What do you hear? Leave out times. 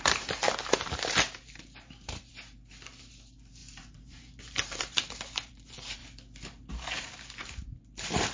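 Plastic mailer packaging being handled, crinkling and rustling in irregular bursts.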